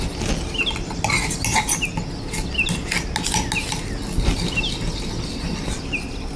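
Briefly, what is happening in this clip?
Metal palette knife scraping and tapping on a flat tile as it mulls a thick paste of pigment and gum arabic into watercolour paint.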